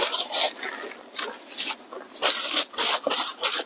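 Paper towel crinkling and rubbing as it is pulled off and wrapped around a small foam ball to wipe off ink stain: a run of short, scratchy rustles, louder in the second half.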